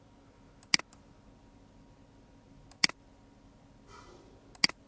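Three sharp computer mouse clicks about two seconds apart, each with a faint second tick as the button comes back up, over a low steady hum.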